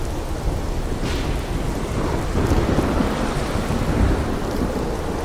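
Thunderstorm ambience: steady rain over a continuous low rumble of thunder, with a short crackle about one and a half seconds in.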